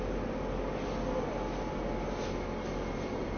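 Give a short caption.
Steady hum and hiss of a metro train car's air conditioning and ventilation while the train stands at a station with its doors open.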